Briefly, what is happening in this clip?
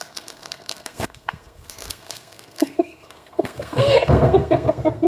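Crinkling and small clicks of a dog treat's packaging being handled.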